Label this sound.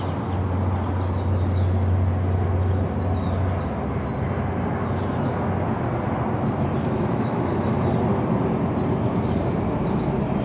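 outdoor ambience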